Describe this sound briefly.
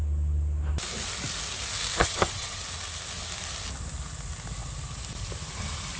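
Minced lamb sizzling in a hot pan as it is tipped in and stirred with a spatula, a steady frying hiss.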